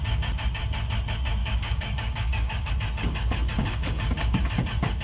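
Starter cranking the 1969 Dodge D100 pickup's engine in a steady, even rhythm of about nine beats a second, without the engine catching. It is getting fuel but won't fire, and the owner suspects the battery needs another jump.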